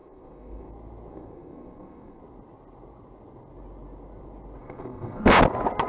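Steady low rumble of a car driving, heard from inside the cabin, then a single loud bang about five and a half seconds in as something strikes the car's windshield and jolts the dashcam.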